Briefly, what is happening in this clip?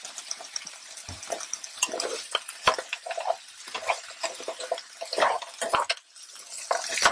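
Chicken, mushrooms and stir-fry vegetables sizzling in an electric skillet while a spoon stirs them, with repeated scrapes and clicks against the pan.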